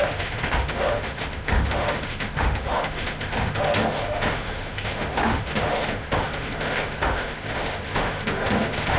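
Bare feet landing on a thin exercise mat during jump lunges, a short thud about once a second, with softer shuffling and breathing sounds in between.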